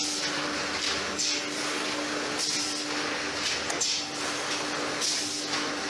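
ZDJ1000 board groove-cutting machine running under automatic feed: a steady motor hum under a hissing, cutting burst that repeats about every second and a quarter as each board is pushed through and grooved.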